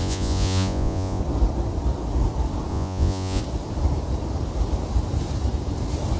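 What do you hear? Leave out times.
Wind rumbling on the microphone, with irregular crackles and rustles of dry fallen leaves and handling noise as a hammock tarp is rigged.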